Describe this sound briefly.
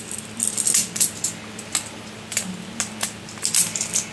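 Light, irregular plastic clicks, about a dozen.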